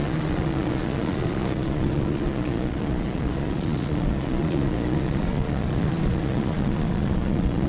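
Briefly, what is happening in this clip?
Hurricane-force wind and heavy rain.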